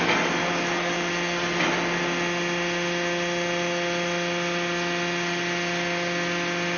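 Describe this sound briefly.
Four-column hydraulic deep drawing press running under load, its hydraulic pump giving a steady hum.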